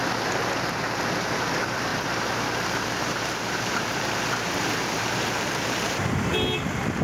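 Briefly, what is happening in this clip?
Rushing roar of floodwater in torrent, a swollen river in heavy rain, heard across several spliced clips.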